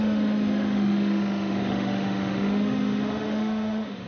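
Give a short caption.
Diesel work truck's engine running flat out under load, pulling a weight-transfer sled.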